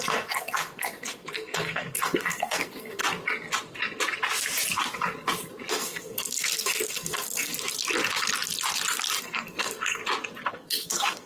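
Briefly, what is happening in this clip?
Close-miked mukbang eating sounds: wet chewing and lip-smacking on mouthfuls of spicy bibimbap, a fast, unbroken run of small wet clicks.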